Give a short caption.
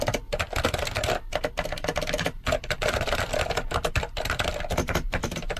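Computer keyboard typing.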